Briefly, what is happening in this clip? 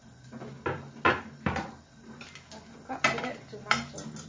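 Metal cooking utensils knocking, clinking and scraping against pans on a gas hob, in repeated short strikes.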